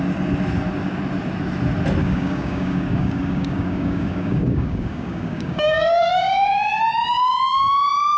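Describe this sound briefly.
Fire engine on an emergency departure.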